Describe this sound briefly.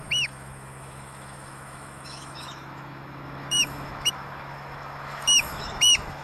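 Sooty oystercatcher calling.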